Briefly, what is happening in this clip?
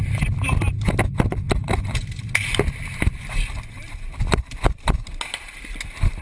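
Heavy low rumble of wind buffeting a handheld camera's microphone outdoors.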